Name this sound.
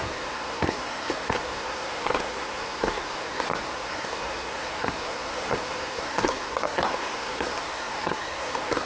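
footsteps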